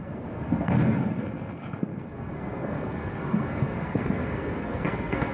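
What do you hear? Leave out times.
Aerial firework shells bursting.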